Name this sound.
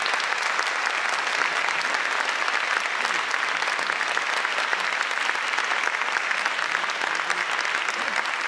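applause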